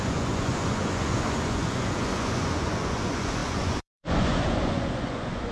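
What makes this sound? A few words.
ocean surf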